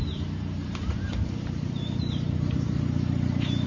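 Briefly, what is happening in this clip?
Ford 6600 tractor's three-cylinder diesel engine idling steadily.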